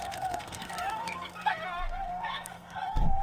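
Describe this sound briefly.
Coyote howls and yips.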